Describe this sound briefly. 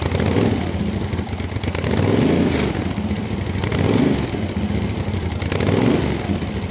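1997 Moto Guzzi 1100 Sport i.e.'s air-cooled transverse V-twin running through a Mistral crossover pipe and factory Lafranconi silencers.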